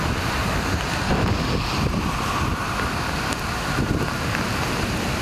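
Strong thunderstorm wind buffeting the microphone, with a steady rushing noise and no let-up.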